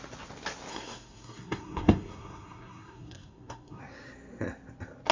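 Plastic shrink wrap crinkling as it is torn off a trading-card box, with scattered taps and clicks of the box being handled; a dull thump about two seconds in and a sharp click near the end.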